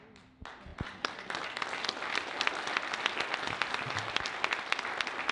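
Audience applauding: many hands clapping, swelling about half a second in to a steady, dense round.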